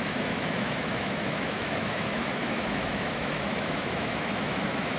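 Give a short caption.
Mountain stream water rushing steadily over rock cascades and small waterfalls.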